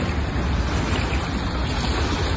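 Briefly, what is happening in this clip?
Wind buffeting an outdoor microphone.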